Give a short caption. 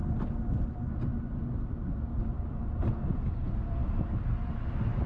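Car driving on a road: steady low engine and tyre rumble.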